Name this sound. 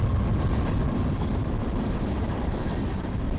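freight train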